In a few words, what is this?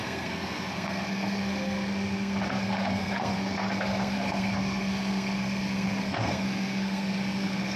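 excavator engine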